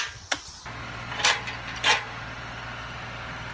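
Sharp cracks of wood, a few single snaps, the loudest two about a second in and just over one and a half seconds in, as a chainsawed tree branch breaks. A steady low hum runs under them from about half a second in.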